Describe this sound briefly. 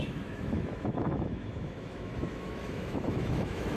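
Farm tractors driving past in a convoy, their diesel engines running loudly.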